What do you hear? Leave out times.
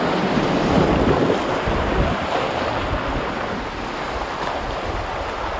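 Sea waves washing and surging over a rocky reef shore.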